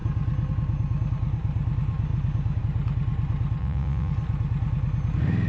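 Cruiser motorcycle's engine running steadily under way, in a quick even stream of low firing pulses. The engine note shifts briefly near the end.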